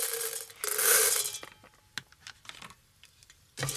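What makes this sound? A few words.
popcorn kernels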